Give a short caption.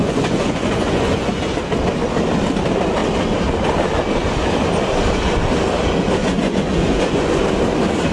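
Freight train of covered hopper cars rolling past close by: the steel wheels on the rails make a steady, loud rumble.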